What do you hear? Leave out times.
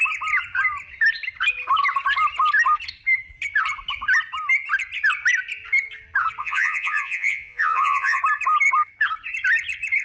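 Yellow-vented bulbuls (trucukan) chattering in a dense chorus of short, overlapping phrases repeated with brief gaps, used as a lure recording to get caged birds singing.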